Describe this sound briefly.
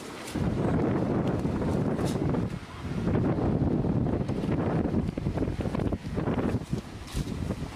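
Wind buffeting the camcorder microphone.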